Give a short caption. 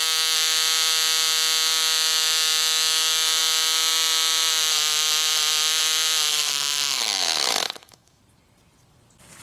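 Russian MK-17 model diesel (compression-ignition) engine running a propeller at a steady high speed, a loud, even buzz.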